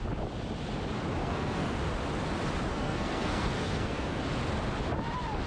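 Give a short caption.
Loud, steady rush of high-water river rapids heard close up from a raft, with wind buffeting the microphone.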